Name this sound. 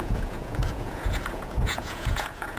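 footsteps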